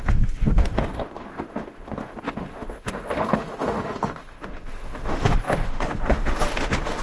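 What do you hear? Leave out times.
Irregular knocks and clatter of an e-mountain bike and rider moving over a rocky fell path, over a steady low rumble.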